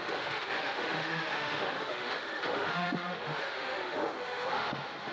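Rally car engine heard from inside the cockpit, its revs dropping and climbing again through gear changes as it takes a tight left hairpin on a dirt stage. A few sharp knocks come through, loudest near the end.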